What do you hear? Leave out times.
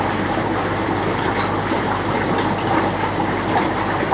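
Aquarium filtration water running and trickling steadily, with small splashing crackles and a low steady hum underneath.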